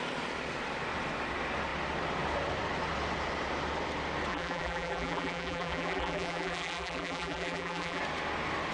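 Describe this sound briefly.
Steady engine hum and tyre and road noise heard from inside a moving car's cabin.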